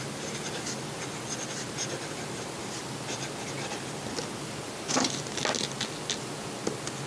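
Medium-nib Parker Sonnet fountain pen scratching faintly on notebook paper as a line of handwriting is written, with a few louder scratches about three-quarters of the way through.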